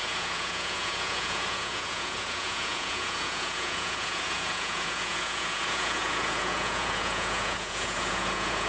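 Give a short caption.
Sawmill band saw running and ripping a teak board lengthwise: a steady noise of the cut over the machine's hum.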